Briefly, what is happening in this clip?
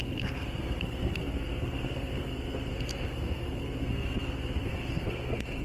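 A sailboat's engine running steadily under motor in a flat calm, with wind on the microphone and a few light clicks.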